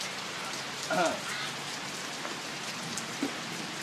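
Steady rain falling, an even hiss of drops with no break.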